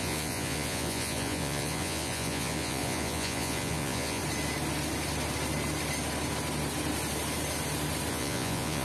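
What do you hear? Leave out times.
Heavy machinery running steadily at an asphalt mixing plant, with a diesel dump-truck engine idling: a constant low engine hum under a strong, even hiss.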